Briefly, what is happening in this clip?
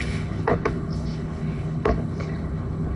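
Steady low hum with a few short, sharp clicks.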